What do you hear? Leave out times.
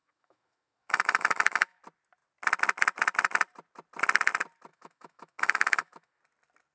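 A&K M249 SAW airsoft machine gun with a Polarstar compressed-air engine firing five bursts of rapid full-auto fire.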